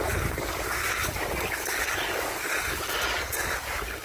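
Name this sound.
lapping water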